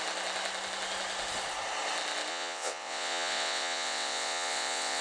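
Radio-controlled scale excavator working its boom and bucket: a steady mechanical whine and hiss under a simulated diesel engine note that shifts in pitch a couple of times, with a single click about halfway through.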